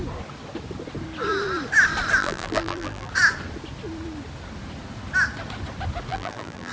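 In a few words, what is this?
pigeon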